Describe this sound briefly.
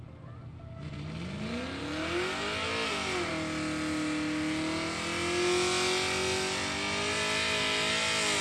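A burnout car's engine held at high revs, spinning its rear tyres with a loud hiss of tyre noise over the engine note.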